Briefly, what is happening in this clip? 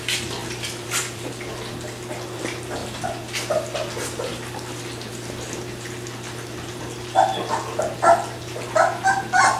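Three-week-old Labrador puppies eating gruel from shallow pans, with many small wet clicks and smacks of lapping.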